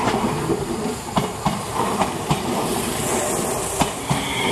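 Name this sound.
train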